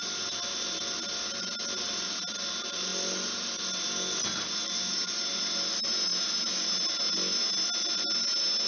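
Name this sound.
power tool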